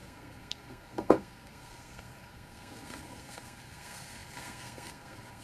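Scissors clicking shut on the yarn end, a sharp double click about a second in, with a couple of fainter ticks before it over quiet room tone.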